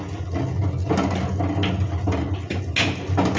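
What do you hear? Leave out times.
Eggs boiling in water in a stainless-steel pot: steady bubbling with many small irregular ticks as the eggs knock against the pot.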